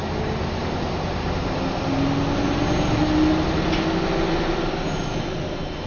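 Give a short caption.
Jelcz 120M city bus's WSK Mielec SWT 11/300/1 six-cylinder diesel engine heard from inside the passenger cabin while driving.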